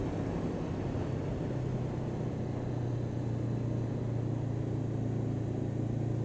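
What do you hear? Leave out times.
Honda CB500X's 471 cc parallel-twin engine running steadily under way.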